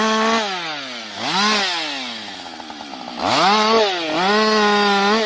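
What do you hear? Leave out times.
Husqvarna 560XP II chainsaw's single-cylinder two-stroke engine revving up and down again and again while cutting wood.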